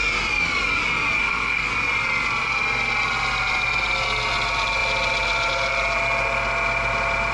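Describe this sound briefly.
Home-built CNC router spindle, belt-driven by a 750 W AC servo motor, running at high speed with a steady whine.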